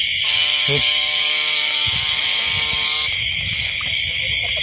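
Steady electrical buzz of a battery-powered electrofishing eel shocker, cutting off about three seconds in, over a constant high-pitched drone. After the buzz stops, a frog starts a rapid pulsed call.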